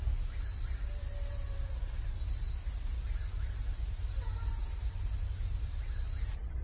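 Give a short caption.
A steady, high-pitched, pulsing chorus of night insects, with a low rumble underneath.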